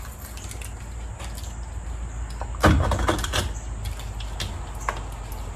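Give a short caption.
A few scattered sharp clicks and handling rattles.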